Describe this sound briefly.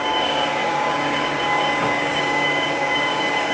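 A steady mechanical drone: an even rushing noise with several high, steady whining tones held over it.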